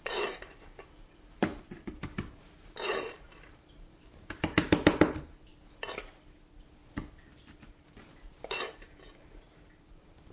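Metal spoon scraping and clinking against a stainless steel saucepan as thick praline candy is scooped out, in short bursts every second or two, with a quick run of taps about five seconds in.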